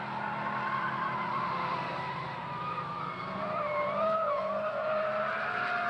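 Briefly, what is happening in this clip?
Several small saloon race cars' engines running hard in a pack, their pitches rising and falling as they brake and accelerate through the corners.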